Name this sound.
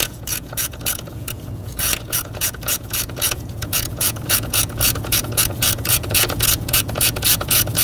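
ratchet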